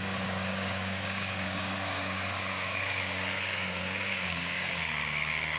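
Diesel tractor engine working hard under heavy load in a tug-of-war pull, a loud steady drone whose pitch starts to waver a little over halfway through.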